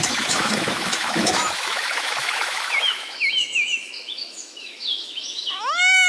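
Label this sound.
water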